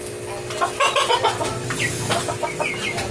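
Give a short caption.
Chickens clucking.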